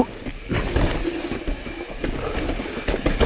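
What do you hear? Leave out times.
Mountain bike riding over a rocky technical trail: tyres rolling and the bike rattling, with irregular knocks over the rock.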